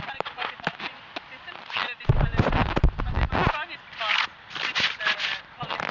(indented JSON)
{
  "title": "Safti Link built to dampen vibration",
  "latitude": "1.34",
  "longitude": "103.68",
  "altitude": "31",
  "timezone": "GMT+1"
}